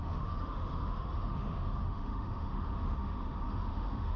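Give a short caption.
Old boat's inboard engine idling steadily, running on half a carburetor after sitting unused for years.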